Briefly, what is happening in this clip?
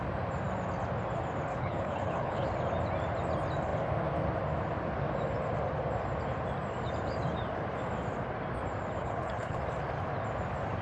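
Loud, steady road traffic noise.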